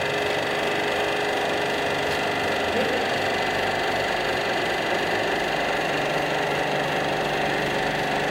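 Ruffinatti IM70 confectionery kneader running: a steady mechanical whir with several fixed tones. It shuts off near the end.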